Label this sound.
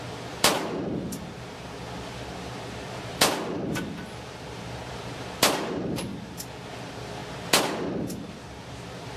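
pistol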